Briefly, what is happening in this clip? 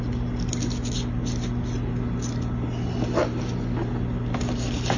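Kitchen knife slicing and scraping through raw rabbit meat on a cutting board, faint, over a steady low hum.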